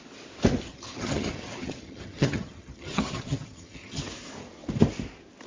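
Cardboard boxes being handled and shifted, with several knocks and some rustling as they are moved about.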